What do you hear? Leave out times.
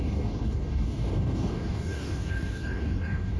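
Freight train cars rolling past: a steady low rumble of steel wheels on rail.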